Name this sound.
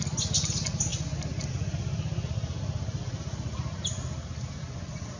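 animal squeak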